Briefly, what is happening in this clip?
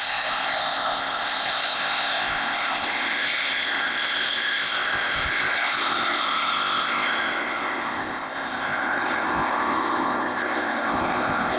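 Turbine of a large scale model jet running at taxi power: a steady rushing hiss with a thin whine, growing gradually louder as the jet taxis closer.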